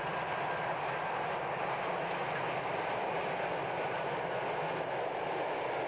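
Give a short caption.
Class 01.10 three-cylinder steam locomotive hauling a passenger train under load.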